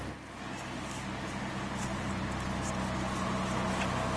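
Steady low hum of an engine running, growing a little louder over the few seconds, with a few faint scuffs on top.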